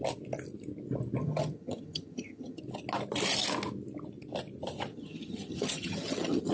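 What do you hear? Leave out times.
Chewing and crunching bites of a salad of steamed broccoli, potatoes and macaroni in mayonnaise, with scattered short clicks of a metal fork scooping in the bowl.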